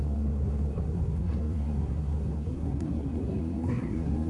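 Bass boat's electric trolling motor running with a steady low hum; a second, higher hum joins a little past halfway, and a few faint ticks come through.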